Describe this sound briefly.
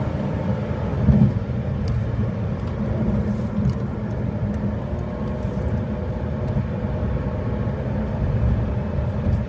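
Car driving on a highway: steady low road and engine rumble.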